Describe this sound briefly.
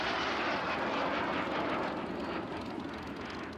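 De Havilland Vampire jet fighter flying past.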